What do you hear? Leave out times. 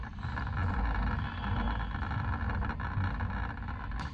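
Reverberant sports-hall din during a volleyball rally: a steady low rumble and mixed noise, broken by a few sharp knocks of ball contacts.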